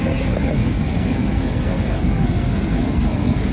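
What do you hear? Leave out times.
Steady low outdoor background rumble.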